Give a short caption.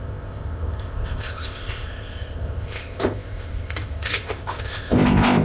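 Carburetor bank of a Yamaha R6 being worked down into its rubber intake boots: a few faint clicks.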